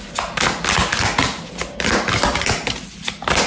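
Tarot cards being shuffled by hand: a run of quick, irregular card flicks and riffles.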